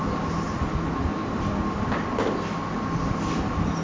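Steady low background rumble with a faint electrical hum, and one short tap about two and a half seconds in.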